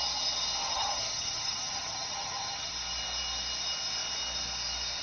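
The sound decoder in an N scale Rapido Turbo Train model plays its gas-turbine engine sound through the model's small speaker: a steady high whine over a hiss as the train creeps along at its slowest speed step.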